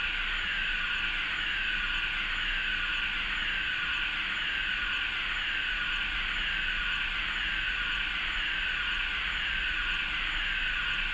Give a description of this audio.
A second recording of the same happening - here inside a large and empty parking area - with all alarm sirenes sounding - somehow orchestral and magic, soundmap d - social ambiences and topographic field recordings